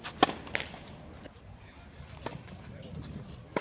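Tennis ball struck by rackets: a sharp hit of a serve about half a second in, a fainter hit about two and a half seconds in, and another sharp hit near the end.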